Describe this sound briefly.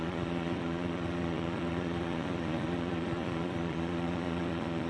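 Single-engine light aircraft's engine and propeller running steadily in flight, heard from inside the cockpit as a constant, unchanging drone with a low steady hum.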